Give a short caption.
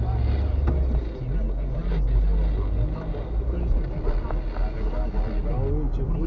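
Car driving, heard from inside the cabin: a steady low engine and road rumble, with a person talking over it.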